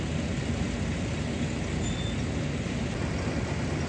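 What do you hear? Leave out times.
A John Deere combine harvester running at working speed while it unloads paddy grain through its unloading auger: a loud, steady machinery drone.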